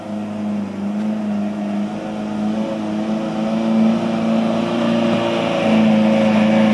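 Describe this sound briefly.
An off-road 4x4's engine running under load, with a short knock just before it comes in.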